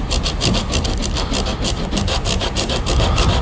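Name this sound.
sandpaper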